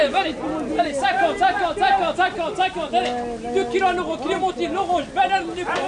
Ambiance au marché de l'Aigle, Zoom H6 et micros Neumann